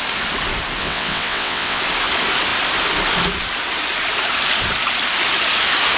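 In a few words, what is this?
river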